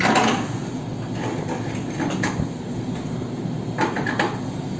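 Soft rustling and scratching of yarn and a crochet hook being worked by hand: a brief swish about a quarter second in, then a few fainter scratches around two and a half and four seconds in.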